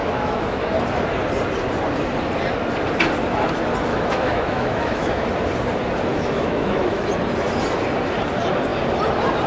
Markthalle Basel, Basel, Schweiz - alte Markthalle
Scenery in the alte Markthalle with its huge dome of 26 meters height which reflects with great echo all the noise produced by people eating & drinking, children playing and marquees preparing fresh food.
Zoom H6, MS Microphone
Basel, Switzerland, 10 February 2018, 15:00